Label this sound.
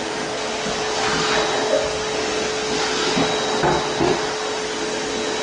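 vacuum cleaner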